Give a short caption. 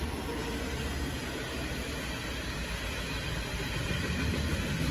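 Diesel-hauled coal train passing close by. A horn sounds as the locomotives go past, falling slightly in pitch.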